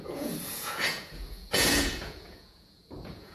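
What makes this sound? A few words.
barbell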